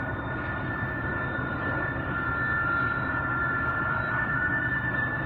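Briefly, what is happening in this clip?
Freight train with diesel locomotives running around the curve: a steady rumble and engine hum that slowly grows louder.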